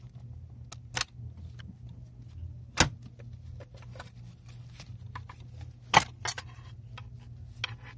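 Scattered metal clicks and scrapes of a steel snap ring being pried from its groove with a long flat-bladed tool. This is the 1-2-3-4 clutch backing plate retaining snap ring in a 6T45 automatic transmission, held under a lot of pressure. Two sharp metallic clacks stand out, about two and a half and five and a half seconds in.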